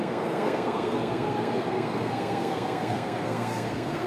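Keihan 13000-series electric train pulling into an underground station platform, its wheel and motor noise steady and loud as the cars pass close by.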